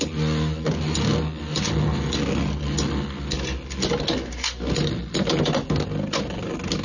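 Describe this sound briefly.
Two Beyblade X spinning tops, Knight Shield and Wyvern Gale, whirring on the floor of a clear plastic stadium.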